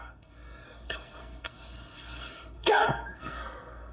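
Mostly quiet room with a faint hiss and a couple of small clicks, then a single shout of "Go!" about three seconds in.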